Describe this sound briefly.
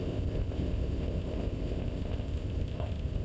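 Mazda Miata's four-cylinder engine running under load on a snow rallycross course, its pitch rising and falling with throttle and gear changes.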